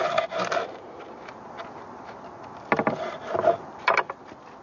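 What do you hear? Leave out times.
Close handling noise: rubbing and scraping with small clicks.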